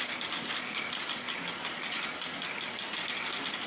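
The plastic mechanism of a K'Nex grandfather clock ticking, a faint, steady run of light clicks several times a second.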